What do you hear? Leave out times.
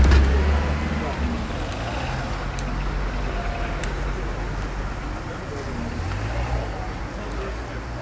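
A car drives past on the street close by.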